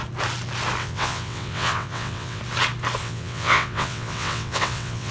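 Soap-soaked sponges squeezed and kneaded by hand in a bowl of thick suds, giving a run of wet squelching, crackling squishes, about one or two a second.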